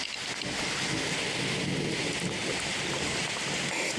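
Heavy tropical rain pouring onto the river surface and a rain jacket, with thunder rumbling low through the second half.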